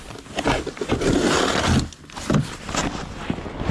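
A hard plastic rod case being latched shut with a sharp click, then gear being handled, with scraping and a few knocks.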